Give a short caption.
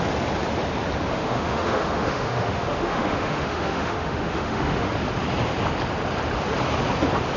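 Small waves washing and splashing against jetty rocks, a steady surf, with wind rumbling on the microphone.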